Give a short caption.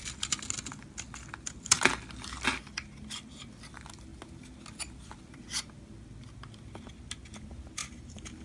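A knife blade carving and shaving a dry bar of soap: irregular crisp crunches and crackles as flakes and powder break away, with a few longer scraping cuts.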